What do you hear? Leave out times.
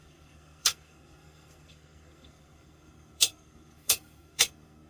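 Five sharp clicks at uneven intervals, the first as a dashboard toggle switch on an Austin J4 van is flipped, over a faint steady low hum.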